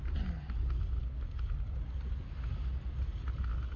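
Wind buffeting a GoPro Hero7 Black's microphone while riding a bicycle along a paved trail, a dense steady low rumble mixed with tyre noise and small clicks and rattles from the bike.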